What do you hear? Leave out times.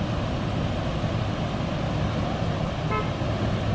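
Steady rushing of a waterfall.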